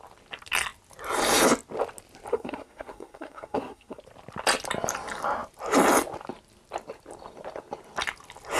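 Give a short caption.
Close-miked eating of jjajangmyeon (black bean noodles): several drawn-out noodle slurps, with wet chewing and smaller mouth sounds in between.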